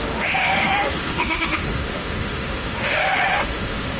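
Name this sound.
goat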